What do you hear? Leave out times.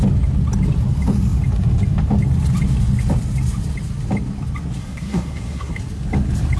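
Car engine running, heard from inside the cabin as the car is manoeuvred and turned around.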